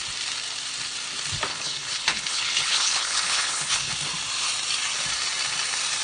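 Chicken frying in vegetable oil in a pan, a steady sizzle with a few sharp clicks.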